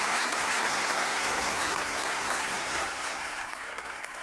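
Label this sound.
crowd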